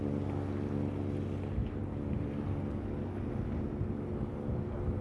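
Wind buffeting the microphone, over a steady low engine hum that fades out about halfway through.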